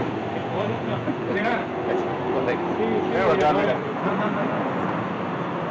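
Indistinct background voices, a few short snatches of talk, over a steady hum of room and street noise.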